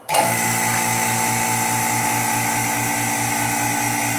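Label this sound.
vacuum pump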